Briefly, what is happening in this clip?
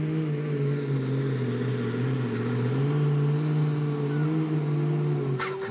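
Diesel engine of a sport-class pulling tractor running hard under load as it drags the weight sled.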